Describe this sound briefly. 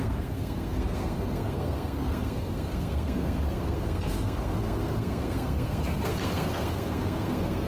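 Steady low rumble of airport jet bridge ambience, with a few short knocks and clicks along the way.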